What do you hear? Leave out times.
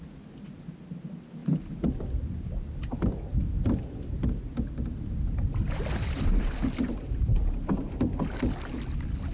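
Wind rumbling on the microphone and water slapping against a small open boat, with repeated knocks and thuds on the hull as a conger eel is hauled over the side and aboard.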